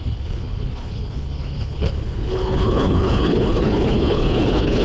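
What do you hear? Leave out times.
Wind buffeting the camera microphone on a 2016 Zero FXS electric motorcycle.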